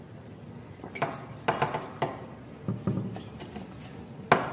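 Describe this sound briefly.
Stainless-steel dishes and a steel tumbler clinking and knocking on a table.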